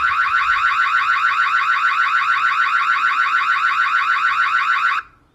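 Ring Floodlight Cam Pro's built-in siren sounding loud, a fast warbling alarm of rapidly repeated rising sweeps that cuts off abruptly about five seconds in.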